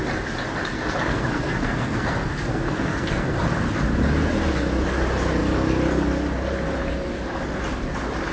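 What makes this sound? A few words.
water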